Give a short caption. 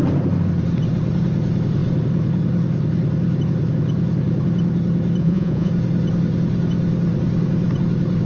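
Toyota 3UZ-FE 4.3-litre V8 idling steadily.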